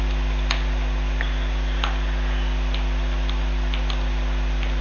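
Computer keyboard keystrokes: several sharp, irregularly spaced clicks as short commands are typed, over a steady low electrical hum.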